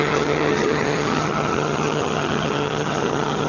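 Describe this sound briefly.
South Western Railway Class 450 Desiro electric multiple unit approaching and running past along the platform.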